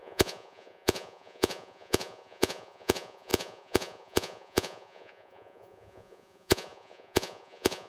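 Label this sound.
rifle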